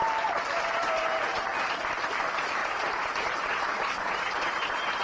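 Audience applauding steadily after a darbuka drum solo, with a few faint calls or whistles above the clapping.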